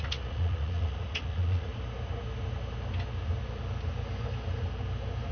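A steady low hum with a few light clicks and taps as a crappie is handled on a plastic bump board for measuring.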